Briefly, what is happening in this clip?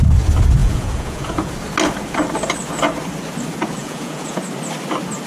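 Small metallic clicks and taps as a motorcycle rear indicator's mounting fixing is done up through the rear mudguard.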